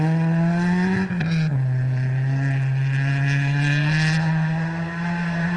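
Rally car's engine accelerating hard away on a dirt stage: the pitch climbs, drops at an upshift about one and a half seconds in, then holds a steady, slowly rising note as the car pulls away.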